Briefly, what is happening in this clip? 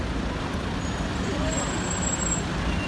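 City street traffic close by: vans and cars idling and creeping past in slow traffic, with a steady low engine rumble and hum.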